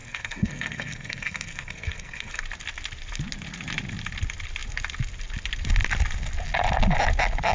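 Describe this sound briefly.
Underwater sound picked up by a camera in its housing: a steady crackle of many small clicks.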